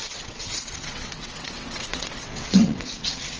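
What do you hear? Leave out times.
An egg frying in hot oil in a carbon steel wok: a steady sizzle full of sharp little spatter pops.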